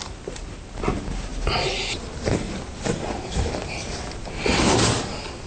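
Screwdriver turning the claw-fixing screws of a flush-mounted wall socket insert in its box: small scattered clicks and brief metal scrapes, the longest about four and a half seconds in.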